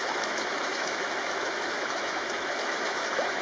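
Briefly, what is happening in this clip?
Shallow river flowing over a stony bed: a steady, even rushing of water.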